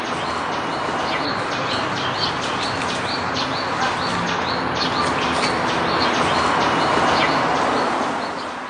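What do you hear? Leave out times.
Outdoor ambience of many small birds chirping over a steady background hiss.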